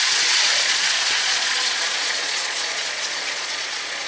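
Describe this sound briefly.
Coconut milk being poured into a hot frying pan around fried fish, sizzling hard as it hits the hot oil.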